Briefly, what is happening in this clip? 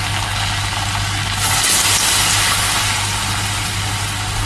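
Gram-flour-battered arvi (taro root) pieces dropped one at a time into hot oil in a wok. Each drop sets off a fresh burst of sizzling that settles into steady frying.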